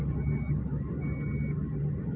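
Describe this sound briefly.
Car engine and tyre noise heard from inside the cabin while driving at a steady speed: a steady low drone.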